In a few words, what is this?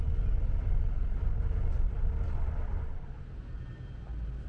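bus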